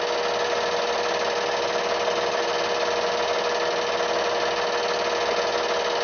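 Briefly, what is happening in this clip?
An 8mm film projector running: a steady mechanical whir with a constant hum and hiss, unchanging throughout.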